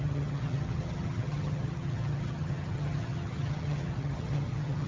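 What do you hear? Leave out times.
Motorboat engine running steadily at cruising speed with a deep hum, over the rush of churning water in the wake and wind on the microphone.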